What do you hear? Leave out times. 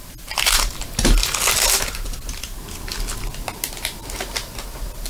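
Foil wrapper of a 2022 Panini Prizm baseball card pack being torn open and crinkled by gloved hands: a quiet, irregular run of rips and crackles.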